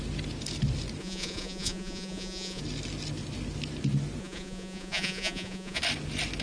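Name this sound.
beads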